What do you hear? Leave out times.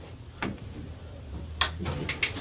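Sharp clicks of a fingertip tapping the Weil-McLain EcoTec combi boiler's touchscreen control.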